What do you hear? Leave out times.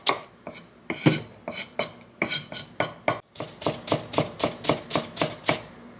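Global Pro chef's knife chopping carrot on a wooden cutting board, knocking the board with each stroke.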